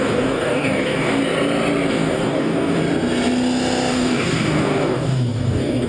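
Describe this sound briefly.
Fox-body Ford Mustang doing a burnout: the engine revs up, dips briefly.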